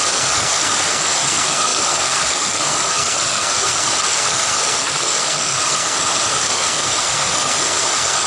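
Small waterfall in a ditch pouring into a pool, a steady rushing splash of water.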